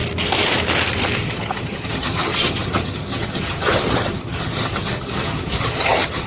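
Clear plastic packing bag crinkling and rustling continuously, with many sharp crackles, as an air compressor and its wiring are worked out of it.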